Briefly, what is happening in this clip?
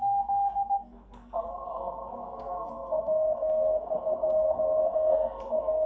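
Morse code (CW) on a ham radio transceiver's 30 m band.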